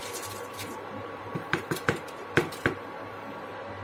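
Washed rice tipped from a plastic bowl into boiling milk in a steel kadhai, with a handful of sharp light knocks of the bowl against the pan about halfway through, over a faint steady hiss.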